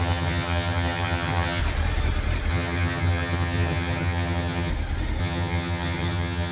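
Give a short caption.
Honda CB1000SF's inline-four engine idling steadily, running on freshly changed oil.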